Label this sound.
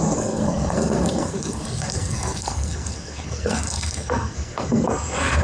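water splashing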